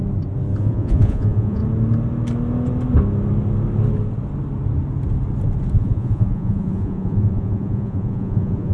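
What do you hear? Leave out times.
Maserati Levante GranSport heard from the driver's seat while driving: the engine's low drone under road and tyre noise.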